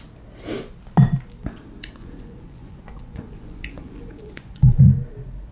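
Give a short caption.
Close-miked eating sounds: mussel shells and food handled in a glass bowl of sauce give scattered sharp clicks and taps.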